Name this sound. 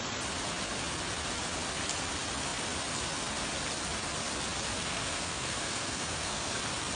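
rain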